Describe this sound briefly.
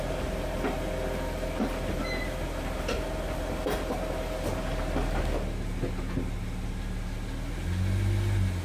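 Mercedes SLK 350's 3.5-litre V6 idling steadily after its faulty ignition coil has been replaced.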